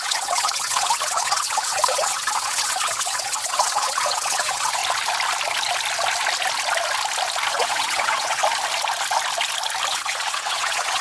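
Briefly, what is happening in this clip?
Water trickling and splashing steadily as it runs out of bamboo pipes into a small pond.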